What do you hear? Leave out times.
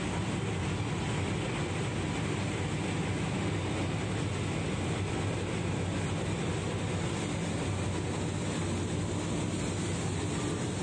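Fast passenger boat's engines running loud and steady as it pulls away under power, with the rush of its churning wake.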